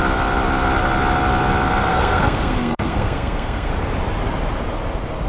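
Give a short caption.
Motorcycle engine under way, its note climbing under throttle and dropping back at each gear change, several times over.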